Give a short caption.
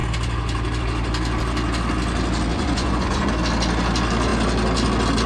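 An engine running steadily at an even, low speed.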